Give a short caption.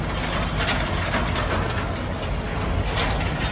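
Semi-truck hauling a shipping container, running close by with a steady low engine rumble under dense rattling and clanking from the chassis and container as it bounces through potholes.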